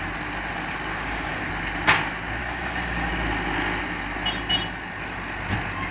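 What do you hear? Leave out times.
New Holland T8040 tractor's diesel engine running steadily as it slowly pulls a raised tipping trailer forward while the grain load slides out. Several sharp knocks and clanks sound over the engine.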